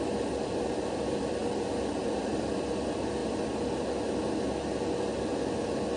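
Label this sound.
spray booth fan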